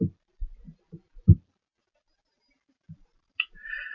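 A few irregular dull low thumps in the first second and a half, the loudest about one and a half seconds in, then a brief higher hiss near the end.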